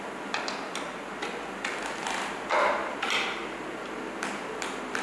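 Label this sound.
table leg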